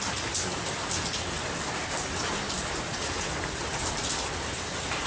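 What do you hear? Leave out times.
Steady rainfall, an even hiss of rain with many scattered sharper drop hits.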